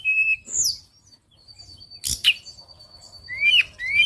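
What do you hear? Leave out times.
Hill blue flycatcher singing in groups of quick, high whistled notes, some sliding up and some down, with short pauses between phrases. Low rustling and sharp clicks from the bird moving in its cage fill the first part.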